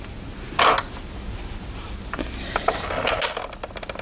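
Battery-operated Singer children's sewing machine stitching through fabric, its needle mechanism giving a few sharp clicks: one about a second in and two close together about three and a half seconds in.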